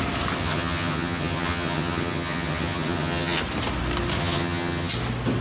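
Steady hum and noise of a busy shop, with a few short clicks and knocks scattered through it.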